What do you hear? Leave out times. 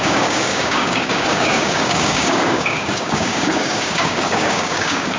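Hamrick Model 300D case packer running.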